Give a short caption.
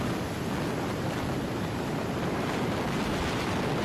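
Typhoon wind blasting across the microphone with driving rain, a loud steady rush.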